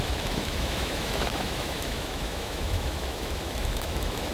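Wood fire burning in a small metal camp stove: a steady crackling hiss with a few sharp pops, the clearest about a second in, over a low rumble.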